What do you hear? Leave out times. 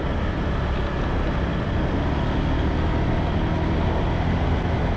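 Motorbike engine running steadily under heavy wind rumble on the microphone while riding along a road.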